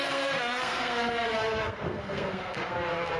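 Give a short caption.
Rally cars, among them a classic Ford Escort and an MG ZR, passing at speed one after another, their engines revving up and down through the gears.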